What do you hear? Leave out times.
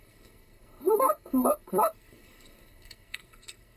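Goose honking.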